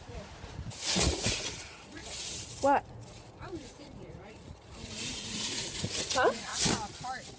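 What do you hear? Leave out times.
Wind buffeting the phone's microphone in irregular gusts.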